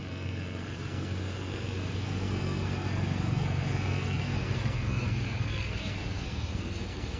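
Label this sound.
pigeon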